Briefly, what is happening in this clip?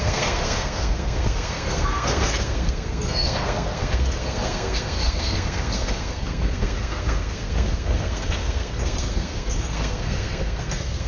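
Loaded tank cars of a freight train rolling past: a steady low rumble of steel wheels on rail, with a running clatter of clicks as the wheels cross the rail joints.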